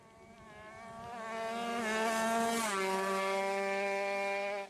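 Kawasaki Ninja two-stroke drag bike at full throttle on a drag run. It grows louder as it comes on, its pitch steps down about two and a half seconds in, and the sound cuts off suddenly near the end.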